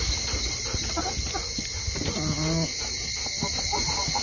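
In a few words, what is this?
chicken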